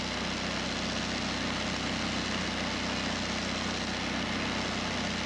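Steady low mechanical drone, an even hum of several low tones with a hiss over it, running unchanged.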